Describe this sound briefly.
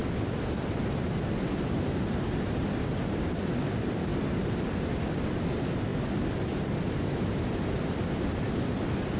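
Steady rush of river water tumbling over falls and rapids, an even, unbroken roar.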